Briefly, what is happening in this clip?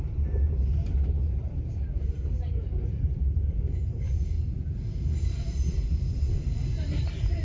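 KTM Tebrau Shuttle train running, heard from inside a passenger coach: a steady low rumble of the wheels and running gear on the track, with faint scattered clicks.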